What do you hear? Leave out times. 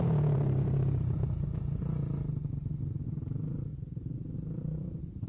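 Dirt bike engines revving as the bikes ride off across the track.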